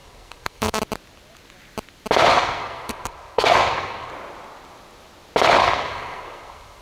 Schiessplatz im Reinhardswald, leichter Sommerregen und mein Telefon
gemeindefreies Gebiet, Germany